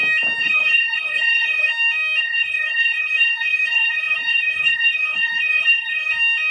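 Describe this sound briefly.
Fire alarm sounders of a Hochiki ESP addressable system in full alarm after a smoke detector was set off with aerosol test smoke: a steady high tone together with a rapidly alternating two-note tone.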